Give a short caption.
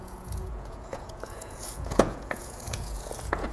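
A cardboard and plastic action-figure box being opened by hand: scattered clicks and knocks as the box is handled and its flap pried.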